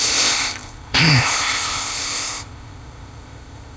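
A person's breathing close to the microphone: a drawn-in breath, then about a second in a sudden exhale with a short falling vocal sigh that fades over about a second and a half.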